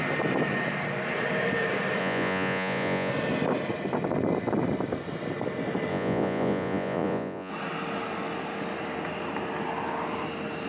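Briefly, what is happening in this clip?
Airbus A320's IAE V2500 turbofan engines running at low power as the airliner taxis: a steady whine over a rush of jet noise.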